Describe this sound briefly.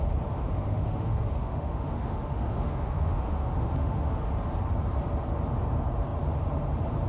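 Steady road noise of a car cruising at highway speed, heard from inside the car: a constant low rumble of tyres and engine with no change in pace.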